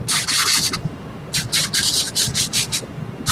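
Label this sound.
paintbrush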